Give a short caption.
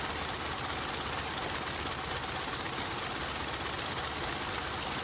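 Radial aircraft engine running at idle on a test stand, turning a four-blade propeller, with a steady, rapid knocking beat.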